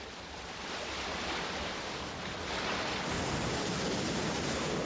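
Ocean surf breaking and washing onto a beach, swelling louder about halfway through.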